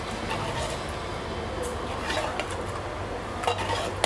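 A steel ladle stirring thin dal in an aluminium pressure cooker: the liquid swishes, and the ladle knocks against the pot a few times, most sharply about four seconds in. A steady low hum runs underneath.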